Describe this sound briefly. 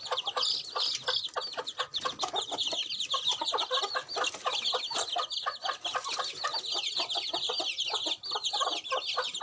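A brood of young chicks peeping nonstop in high, quick chirps, over a dense patter of small ticks.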